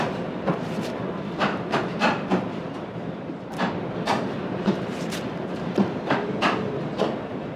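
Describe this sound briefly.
Bakery work sounds: irregular sharp clicks, taps and knocks of hand tools and dough being handled on a wooden workbench and metal trays, over a steady low hum of kitchen equipment.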